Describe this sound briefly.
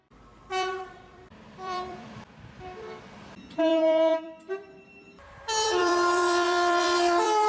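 A rapid string of British train warning horns, one after another: two-tone high and low notes, some short toots and some longer blasts, each cutting off sharply, with patches of passing-train rumble between some of them.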